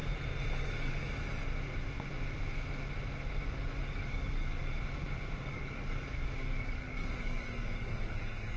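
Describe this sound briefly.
Motorcycle engine running while riding.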